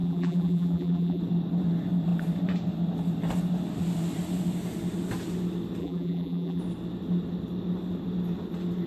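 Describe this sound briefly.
Steady low room hum.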